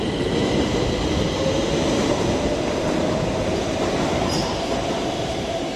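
Metro train running through an underground station: a dense rumble of wheels on rails with a steady high whine, fading out near the end.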